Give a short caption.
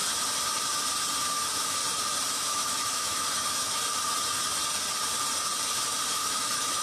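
Sawmill band saw running steadily: a constant hiss with a steady high tone over it, unchanging throughout.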